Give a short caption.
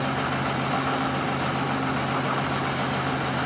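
Caterpillar D9 bulldozer's diesel engine running at a steady idle, an even low drone that holds the same speed throughout.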